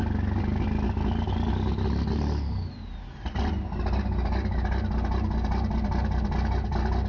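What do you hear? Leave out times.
Cummins diesel truck engines cold starting and running, three in turn.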